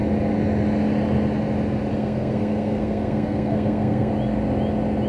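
Steady low hum with a constant tone and no change in level. A few faint short chirps come in from about three and a half seconds in.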